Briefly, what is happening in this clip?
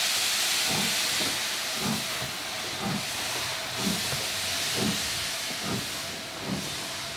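Steam locomotive (an LSWR S15 4-6-0) passing with its train.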